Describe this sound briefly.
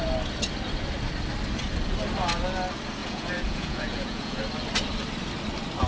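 Outdoor show ambience.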